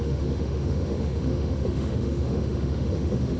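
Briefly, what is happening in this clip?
Caterpillar C13 ACERT straight-six diesel of a NABI 40-foot transit bus, heard from inside the bus, running with a steady low drone that holds one pitch throughout.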